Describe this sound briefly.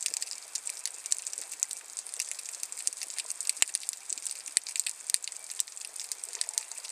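Underwater ambience over a rocky seabed: a dense, continuous crackle of tiny clicks and snaps, with a few louder clicks here and there.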